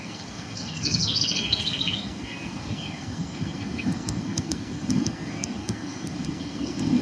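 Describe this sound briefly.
Songbirds chirping and singing in backyard trees.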